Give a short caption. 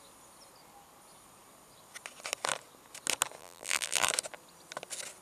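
Camera handling noise from a handheld camera being turned.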